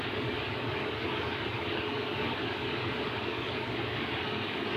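Steady machinery drone with an even hiss, from compressed-air plant equipment running beside a twin-tower desiccant air dryer.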